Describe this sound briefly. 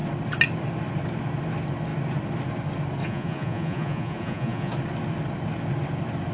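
A steady low hum of background noise.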